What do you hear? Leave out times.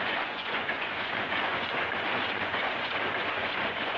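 Power loom weaving tweed, running at speed: a dense, steady mechanical clatter of rapid clicks and knocks.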